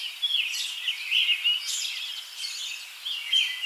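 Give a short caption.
Birds chirping and singing: a steady, overlapping stream of short high-pitched calls.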